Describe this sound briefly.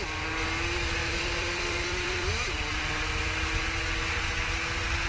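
An 80 cc racing motorcycle's engine heard onboard at full race pace, its pitch climbing and dropping sharply with each upshift.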